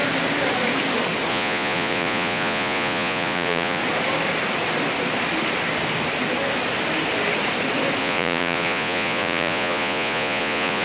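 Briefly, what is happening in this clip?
Waterfall: water pouring and spraying down a moss-covered rock face into a stream, a steady, even rush.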